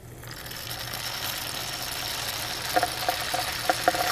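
Dried pinto beans poured from a glass measuring cup into a cardboard rain stick tube, rattling down inside it. A steady rustling rattle starts about half a second in and builds slowly, with a few sharper clicks near the end.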